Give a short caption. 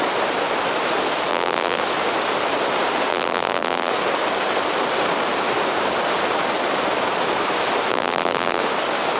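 Steady, even rushing cabin noise of a car driving along a snow-covered road, picked up by a dashcam's microphone.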